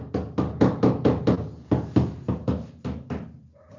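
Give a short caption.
Rubber mallet tapping a large ceramic floor tile down into its bed of tile adhesive.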